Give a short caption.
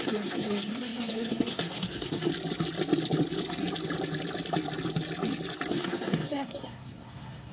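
A stream of water pouring and splashing into a large metal cooking pot as it fills.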